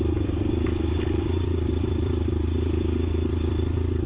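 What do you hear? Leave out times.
Motorcycle engine running steadily at an even pitch.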